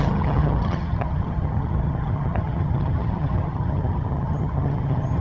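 Steady low wind rumble on the microphone out on open water, with a few faint small clicks.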